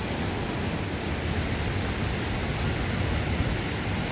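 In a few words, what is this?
waterfall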